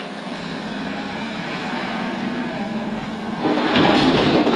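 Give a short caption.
Diesel engine of a JCB JS200LC tracked excavator running steadily close by. Over it come loud bouts of clanking and scraping from the machine working rubble.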